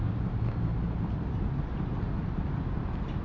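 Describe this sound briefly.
City street traffic in the rain: car engines running and vehicles passing over a steady hiss of tyres on the wet road.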